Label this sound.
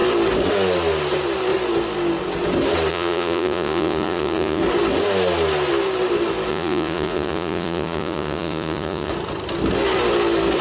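motorcycle engine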